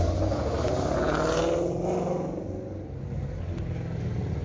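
Sports car engines on a racetrack passing close at speed. The first is loudest at the start, its pitch rising as it accelerates, then fading about three seconds in as another car's engine builds.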